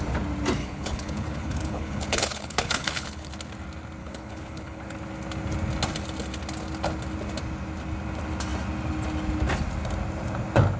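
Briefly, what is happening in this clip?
Mack GU garbage truck's diesel engine running under the load of its Leach 2R-III rear-loader packer, with loud bangs and cracking as a mattress and trash are crushed in the hopper and a cart is knocked against it.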